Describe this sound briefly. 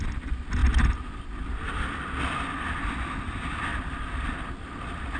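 Wind rushing over the microphone of an action camera carried on a moving road bike, with tyre noise on asphalt.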